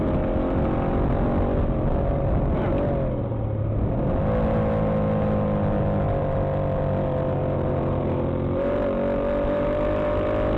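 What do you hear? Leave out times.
Motorcycle engine running loud and close at road speed. Its revs climb and drop several times over the stretch.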